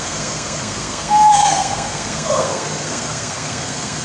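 A young macaque calling twice with plaintive coos: a louder, held one about a second in, then a shorter one that falls in pitch.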